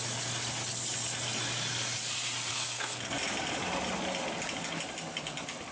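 Vertical band saw running and cutting through thin copper sheet: a steady motor hum under the noise of the blade. The sound changes about three seconds in, then gradually gets quieter toward the end.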